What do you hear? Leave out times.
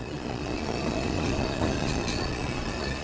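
New York City subway train running along the track, steel wheels squealing high over the rumble of the rails. It starts just after a brief dropout.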